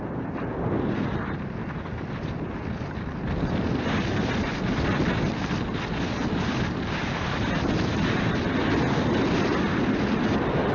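Wind rushing and buffeting on the microphone of a camera moving along a street, getting louder as it picks up speed about a second in and again around four seconds in.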